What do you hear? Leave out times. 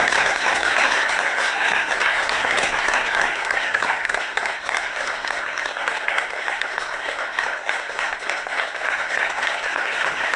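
Audience applauding.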